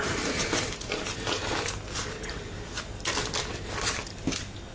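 Baking parchment rustling and crinkling in faint, irregular little bursts as it is used to fold a sheet of puff pastry over a meat filling and then peeled back from the dough.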